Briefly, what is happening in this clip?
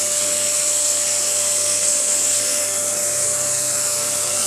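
Vacuum cleaner running steadily with a high airy whine and a constant hum, its hose nozzle sucking at a cat's fur.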